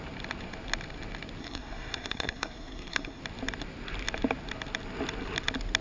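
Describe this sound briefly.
Snowboard sliding and carving through powder snow: a faint, uneven hiss that swells and fades, with occasional small knocks.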